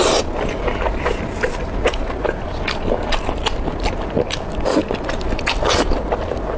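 Close-up eating sounds: a wet slurp at the start, then irregular lip smacks, sucking and chewing clicks as spicy chili-oil-coated food is bitten and sucked.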